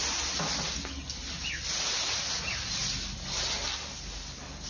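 Armfuls of fresh-cut green grass stalks rustling and swishing as they are dragged off a pile, in a few swells, with a few faint bird chirps.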